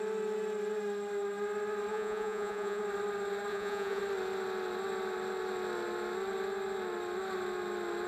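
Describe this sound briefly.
Quadcopter drone's electric motors and propellers whining steadily in flight, heard from a camera on the drone.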